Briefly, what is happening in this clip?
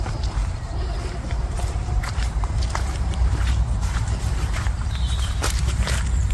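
Footsteps of someone walking on a woodland path, irregular soft crunches and clicks, over a low steady rumble on the microphone.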